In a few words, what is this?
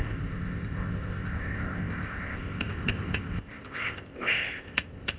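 hand tools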